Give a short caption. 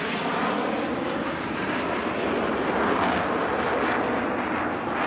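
Military jet aircraft flying past.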